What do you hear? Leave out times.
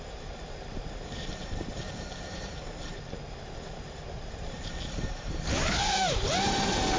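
Brushless motors of a 5-inch FPV racing quadcopter (Xnova 2204 2600kv) heard through its onboard camera.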